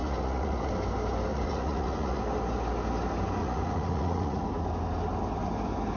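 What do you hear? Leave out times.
Wheat threshing machine running loud and steady as sheaves are fed through it, separating the grain from the straw, with a constant low engine hum beneath the machinery.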